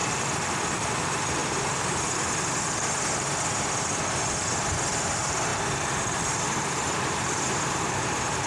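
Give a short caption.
A steady engine running without change, with a steady high-pitched buzz over it.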